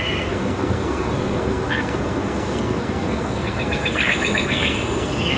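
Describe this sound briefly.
Backyard songbirds singing and calling: a rapid buzzy trill comes several times.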